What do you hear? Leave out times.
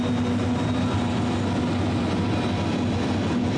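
Union Pacific freight locomotives sounding their air horn.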